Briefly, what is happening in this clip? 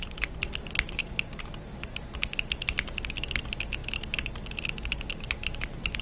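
Continuous typing on a Neo65 gasket-mount mechanical keyboard with a carbon fibre plate, stock Gateron EF Curry linear switches, clip-in stabilisers, XMI Hangul keycaps and no internal foam: a steady, unbroken stream of keystrokes.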